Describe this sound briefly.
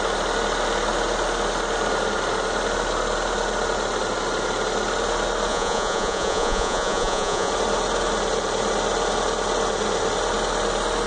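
Ford Zetec-E 1.8-litre 16-valve DOHC in-line four-cylinder engine idling steadily, heard up close in the engine bay.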